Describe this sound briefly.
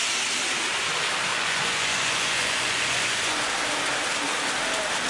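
Heavy rain pouring onto a paved road, a steady dense hiss.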